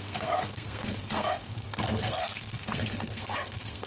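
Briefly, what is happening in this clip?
Small msemen flatbreads sizzling and crackling in hot oil in a frying pan, while a metal slotted spatula is worked under them to lift them out.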